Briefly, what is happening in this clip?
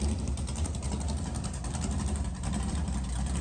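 LS V8 engine in a jet boat running on its trailer through open zoomie headers, a loud steady idle that swells and eases a little.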